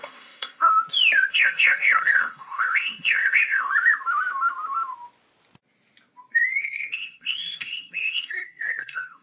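A person whistling a quick tune through the lips, in two phrases of rapid, bending notes with a short pause between. The second phrase steps down in pitch toward its end.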